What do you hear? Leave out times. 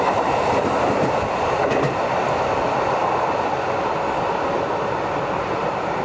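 A JR West 221 series six-car electric train accelerating away.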